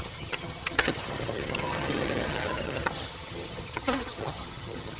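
An insect buzzing for about two seconds, starting about a second in, over a steady low rumble.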